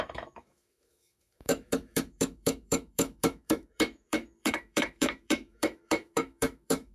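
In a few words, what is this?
hammer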